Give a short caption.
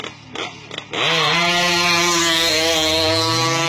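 A 1000cc sport motorcycle's engine, blipped in a few short revs.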